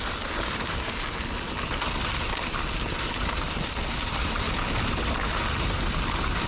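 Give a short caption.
Mountain bike riding over a dirt trail: a steady rumble of tyres on rough ground with constant small rattles and clicks from the bike, and wind on the microphone.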